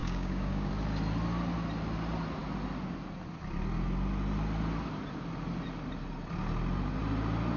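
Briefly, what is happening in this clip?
JCB 3DX backhoe loader's diesel engine working hard under hydraulic load, its pitch rising and falling over and over as it digs into the gravel pile and lifts.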